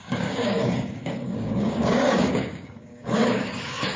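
Power drill driving self-drilling tek screws into a corrugated metal roof sheet, in three runs.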